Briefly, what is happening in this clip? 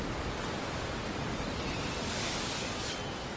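Wind-driven lake surf: a steady rushing noise of waves breaking and washing over a rock breakwall, with gusting wind, swelling and easing in slow surges.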